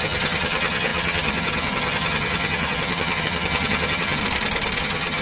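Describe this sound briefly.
Single-cylinder test-bed engine running on propane with a fast, even firing beat.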